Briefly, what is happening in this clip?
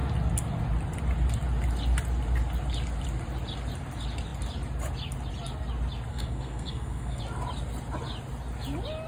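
Small birds chirping again and again over a low steady rumble.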